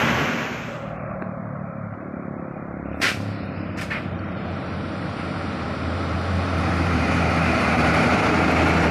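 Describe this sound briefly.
Big buses and trucks driving past.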